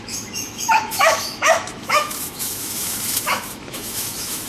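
A dog barking: four short barks in quick succession in the first couple of seconds, then one more about three and a half seconds in.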